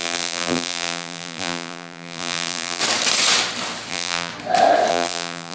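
Christmas wrapping paper being torn and crinkled off a present in a series of short, irregular rips.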